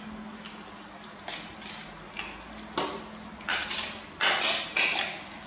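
A spoon stirring a wet mixture of grated vegetable and pork in a ceramic bowl: repeated scraping strokes against the bowl with a wet squish, a little over one a second, loudest about halfway through.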